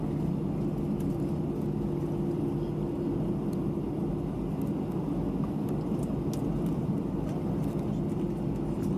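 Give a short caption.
Jet airliner's engines running at idle during taxi, heard inside the passenger cabin as a steady hum with two held tones over a low rumble.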